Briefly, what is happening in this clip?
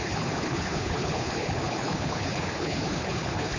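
Shallow mountain stream rushing steadily over rocks and through the arches of a low stone footbridge, a continuous even wash of water.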